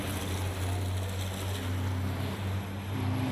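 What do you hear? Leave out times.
Diesel engines of racing trucks passing one after another at speed. Each pass swells and fades, and the engine pitch steps and glides up and down.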